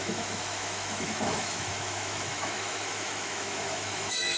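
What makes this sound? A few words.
radial arm saw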